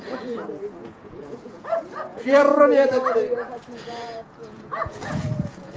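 A dog barking now and then, with people's voices in the background.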